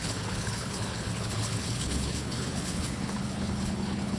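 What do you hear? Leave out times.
1940 Cadillac Series 72 limousine's flathead V8 running steadily as the car drives slowly under its own power, its clutch now freed from the flywheel.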